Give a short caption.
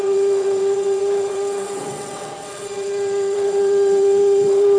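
CNC router spindle running at a steady high whine while its bit cuts shapes from acrylic sheet, with scraping cutting noise coming and going over the whine.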